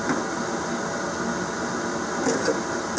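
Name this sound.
ratchet wrench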